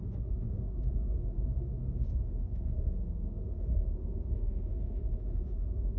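Steady low rumble of a car's engine and road noise heard from inside the cabin while driving, with a few faint clicks.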